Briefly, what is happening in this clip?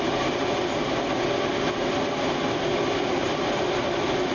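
Cremation furnace firing: a loud, steady mechanical rush from its burners and fans, with a few faint steady tones in it.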